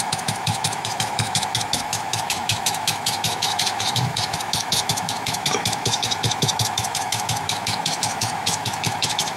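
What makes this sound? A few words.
paintbrush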